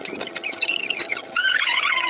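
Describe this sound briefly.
Small birds chirping and singing in short, irregular high-pitched phrases over a faint steady hum, outdoors in a wintry park.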